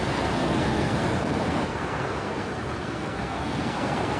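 Small waves washing up on a sandy beach: a steady surf hiss that swells a little about a second in.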